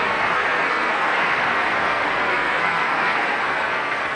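Concert audience applauding, a dense, steady clapping that fades near the end.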